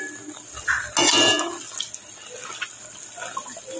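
A perforated steel frying spoon clinks twice against a steel wok, once right at the start and again, louder, about a second in, each strike ringing briefly. Under the clinks runs a faint steady sizzle of malpua deep-frying in oil.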